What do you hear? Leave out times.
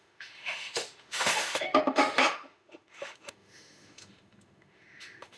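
Steel mounting brackets and an aluminium condenser frame being handled on a steel workbench.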